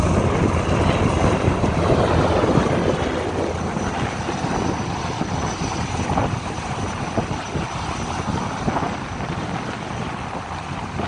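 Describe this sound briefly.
Helicopter's turbine engines and rotor running, a steady rumbling noise with a high turbine whine on top.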